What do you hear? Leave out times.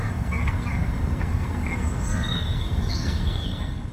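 Outdoor ambience of small birds chirping, with many short chirps and a few longer high whistled calls, over a steady low background rumble.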